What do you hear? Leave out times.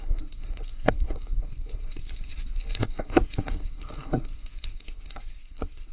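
Underwater sound picked up by a diver's camera.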